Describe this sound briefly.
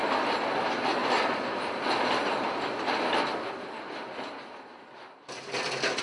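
Mine cars rolling on narrow-gauge rails: a dense, steady metallic rattling and clatter of wheels on track.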